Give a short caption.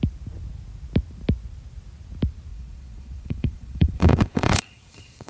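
Stylus tip tapping and clicking on a tablet's glass screen while handwriting, with light, irregular clicks over a low hum.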